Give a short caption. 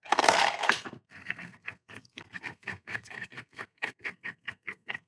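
Steel cam-lock studs (spindle locks) clinking against each other and against the lathe chuck's backplate as they are handled and set into their holes: a quick run of small metallic clicks.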